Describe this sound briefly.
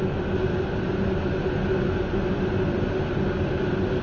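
Steady rumble and hum of a passenger train heard from its rear end while it stands on the line.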